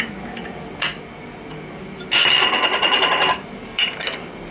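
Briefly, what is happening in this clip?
A Nikon AF-S 24-70mm f/2.8G ED lens and its plastic caps being handled on a wooden table: scattered light clicks and knocks.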